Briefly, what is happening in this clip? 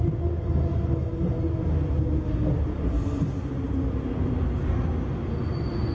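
Metro train running and pulling into a station, heard from inside the car.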